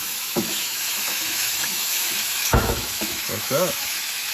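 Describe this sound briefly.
Steak pieces and salsa sizzling in a stainless steel skillet while a wooden spatula stirs and scrapes them around the pan.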